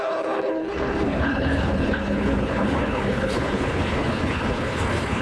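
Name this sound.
train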